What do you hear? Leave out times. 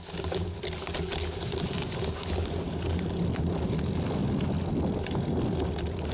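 Mountain bike ridden fast down a dirt forest singletrack: a steady low rumble of tyres and air, with the frame and chain clattering over bumps.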